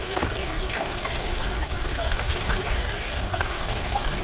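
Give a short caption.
A small stream running and trickling, with many small splashes.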